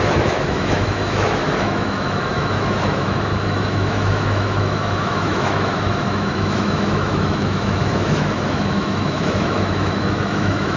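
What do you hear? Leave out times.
Pellet snack extrusion line machinery for bugle chips running steadily.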